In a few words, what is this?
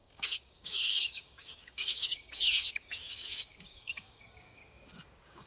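animal calls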